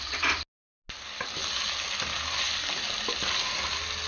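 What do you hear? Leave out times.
Chicken pieces sizzling in a metal pot.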